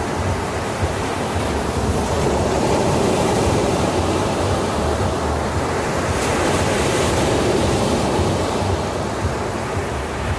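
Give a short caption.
Ocean surf breaking and washing up a sandy beach.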